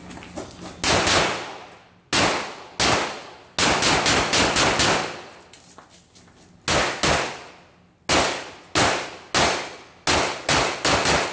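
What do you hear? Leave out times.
Shot-timer start beep.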